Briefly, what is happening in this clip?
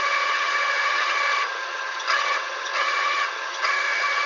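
Wire-feed motor of a Parkside inverter flux-core wire welder whining as it feeds new wire from the spool through the torch, over a steady hiss.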